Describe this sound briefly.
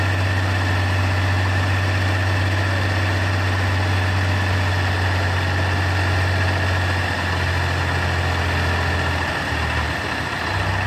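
Sonalika DI 50 tractor's diesel engine running steadily while the hydraulic tipper raises the bed of a loaded sand trolley.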